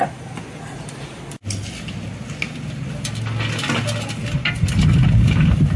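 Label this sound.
knocking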